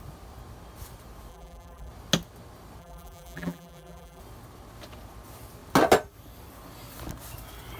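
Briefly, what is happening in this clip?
Vinyl soffit panels being pried loose with a flat metal tool: scattered sharp clicks and cracks over a steady low background noise, the loudest crack coming late.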